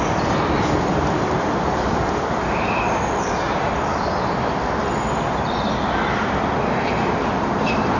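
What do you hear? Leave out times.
LNER A4 Pacific steam locomotive 60019 Bittern running slowly as a light engine, a steady low rumble and hiss.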